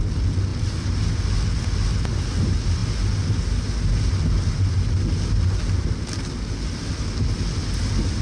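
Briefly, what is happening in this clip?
Heavy rain on a car driving through it: a loud, uneven low rumble with a fainter hiss of rain and wet road above it.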